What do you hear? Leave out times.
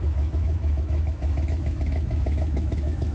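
Car engines running in slow street traffic: a steady, heavy low rumble with a faint pulsing engine hum above it.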